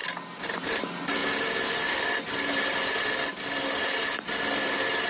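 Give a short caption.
Hand-held turning tool cutting into a large log spinning on a wood lathe: a continuous hissing rasp of wood being shaved away, broken by many brief dips.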